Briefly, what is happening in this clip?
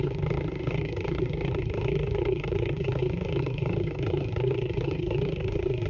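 Turbocharged four-cylinder Ford Mustang EcoBoost engine idling on a ghost cam tune, heard at the exhaust tips with the active exhaust valves open. It makes a steady, rhythmic lopey chop, like a big-cam engine at idle.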